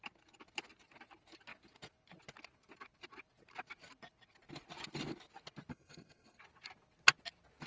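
Scattered light clicks, clinks and knocks of tools and metal drivetrain parts being handled during an engine-and-transmission teardown, with a brief scuffling stretch about five seconds in and one louder sharp clack near the end.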